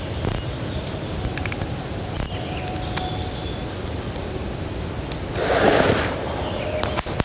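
Outdoor ambience with an insect trilling steadily at a high pitch. Two short high chirps come about half a second and two and a half seconds in, and a brief rustle comes around six seconds. Near the end the sound cuts off suddenly to near silence.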